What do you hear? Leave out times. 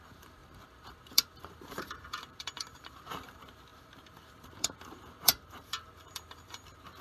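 Irregular sharp metallic clicks and clinks of a wrench being worked on the transmission cooler line flare nuts at the side of the transmission, over a low steady hum.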